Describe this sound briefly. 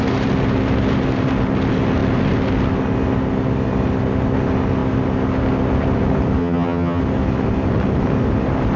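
Powered paraglider's paramotor engine and propeller running steadily at an unchanging pitch in flight.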